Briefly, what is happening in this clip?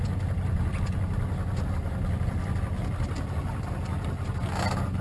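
Small outboard motor running at low speed with a steady low hum.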